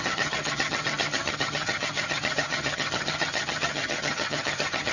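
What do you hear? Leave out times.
Model flame-eater (vacuum) engine running steadily, its valve and piston giving a rapid, even mechanical beat that does not falter, the sign of a well-adjusted engine.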